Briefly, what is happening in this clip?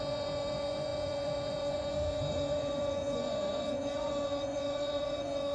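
A steady pitched hum, held unchanged at one pitch with faint overtones above it.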